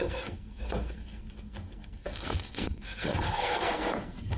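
Wooden sliding lid being pushed shut along the grooves of a wooden box: wood scraping and rubbing on wood, with a few sharp knocks as it catches and a longer scrape near the end.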